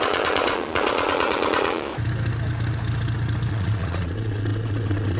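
Rapid automatic machine-gun fire at about a dozen rounds a second, in two long bursts with a short break just over half a second in. About two seconds in it gives way abruptly to a tank's engine running with a steady low drone.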